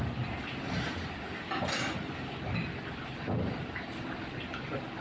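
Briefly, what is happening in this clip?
Irregular knocks and scrapes as a small electric water pump's motor is handled and fitted back onto the pump body. There are about six knocks.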